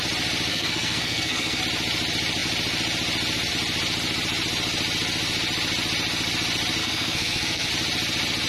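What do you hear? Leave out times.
Sawmill band saw ripping a pine plank: a steady machine hum with the hiss of the blade cutting through the wood, unbroken throughout.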